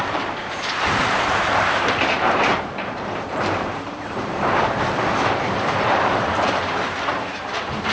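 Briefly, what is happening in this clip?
Liebherr LH60 material handler running, its engine and hydraulics whining with a pitch that rises and falls as it slews.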